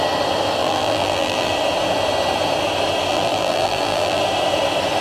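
Hot air gun blowing steadily, a rush of air with a faint high whine, heating a power adapter's label to loosen its glue.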